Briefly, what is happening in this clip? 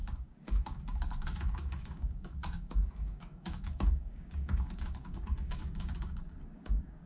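Fast typing on a laptop keyboard: a quick, uneven run of light key clicks.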